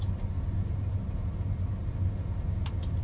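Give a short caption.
Miller Nitro 5333 self-propelled crop sprayer running, heard from inside its sealed cab as a steady low drone.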